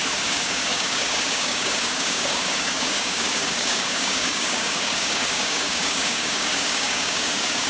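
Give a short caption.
Small waterfall pouring into a rock pool, with a shallow stream running over rocks in front: a steady, even rush of water.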